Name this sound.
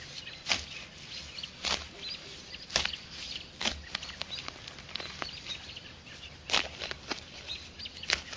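digging tool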